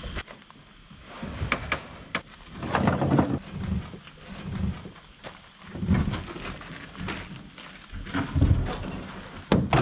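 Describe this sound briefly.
Hollow booming thuds, knocks and scraping from a 12-foot aluminum jon boat being flipped over onto a wheeled cart and hauled over the ground, an irregular run of bangs with rough scraping between them.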